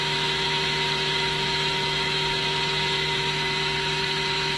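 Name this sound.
electrical hum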